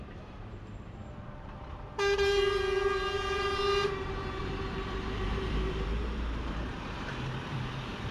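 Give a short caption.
Trucks in a passing convoy sounding their horns.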